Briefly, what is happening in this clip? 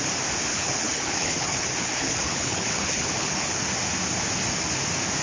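Waterfall pouring down a rock face and splashing below: a loud, steady rush of water with a strong hiss.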